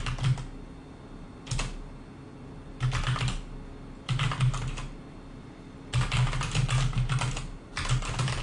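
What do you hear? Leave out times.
Typing on a computer keyboard.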